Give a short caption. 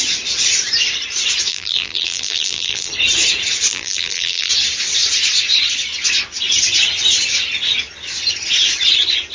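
A flock of budgerigars chattering and chirping continuously, many birds at once, with wing flutters as some fly about.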